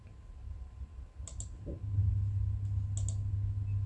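Two faint computer mouse clicks, each a quick double tick of button press and release, about one and a half seconds in and again a little past three seconds, over a faint low hum.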